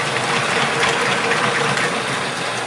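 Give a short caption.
Model railway train running along the track: a steady whirring rattle of the locomotive's motor and wheels on the rails, with a few sharp clicks.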